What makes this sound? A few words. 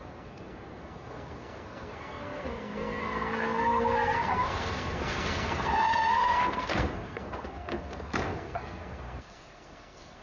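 tire squeal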